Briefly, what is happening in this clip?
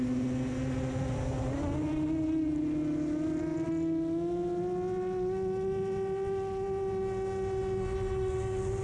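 Electric motors and propellers of an FPV drone in flight, a loud whine with wind rush.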